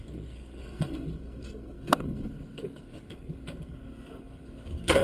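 Touring race car's engine idling low and steady in the cockpit. A sharp click comes about two seconds in, and a short, loud rush of noise comes near the end.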